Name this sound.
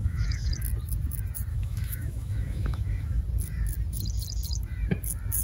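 straight razor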